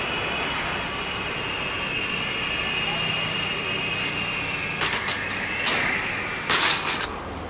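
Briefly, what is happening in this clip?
Small electric motor of a homemade remote-control helicopter whining steadily at a high pitch.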